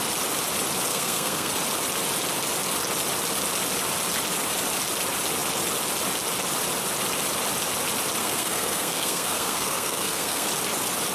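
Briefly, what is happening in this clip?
Heavy rain falling steadily: an even, unbroken hiss of countless drops.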